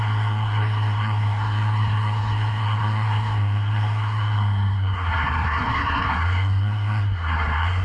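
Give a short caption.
Briggs & Stratton racing engine of a short course off-road kart, heard from on board, running hard at a steady pitch.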